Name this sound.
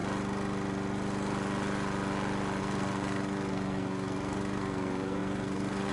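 lawn mower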